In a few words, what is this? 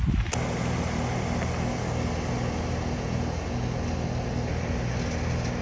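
mechanical hum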